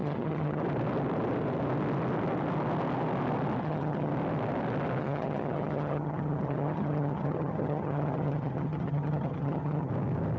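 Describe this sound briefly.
Vostok rocket engines at liftoff: a loud, steady rushing noise that continues as the rocket climbs.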